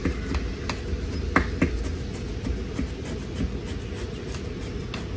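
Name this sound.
knife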